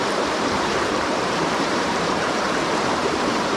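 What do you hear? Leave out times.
Mountain stream flowing, a steady rush of water.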